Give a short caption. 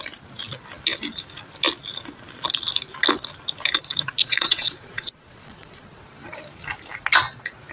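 Close-miked ASMR eating sounds: soft, wet chewing and mouth smacks.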